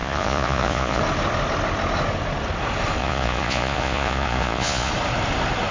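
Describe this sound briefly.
Mack six-cylinder diesel engine of a 1972 Mack R685 semi truck running steadily, with a few brief hisses on top.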